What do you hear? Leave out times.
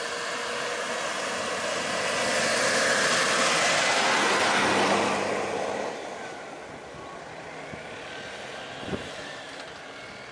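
A large bus drives past close by.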